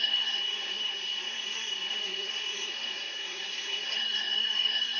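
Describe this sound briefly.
Red combination belt-and-disc sander running, its abrasive belt grinding the steel blade of a machete made from a chainsaw bar.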